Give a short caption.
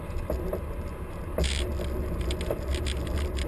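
Mooney M20J's four-cylinder Lycoming IO-360 engine idling, heard from inside the cockpit while the plane rolls along the runway.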